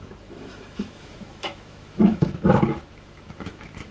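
Cast-iron sewing machine head being tipped on its hinges in its wooden base. A few separate knocks and clunks come through, the loudest about two and a quarter seconds in, followed by a short rattling clatter.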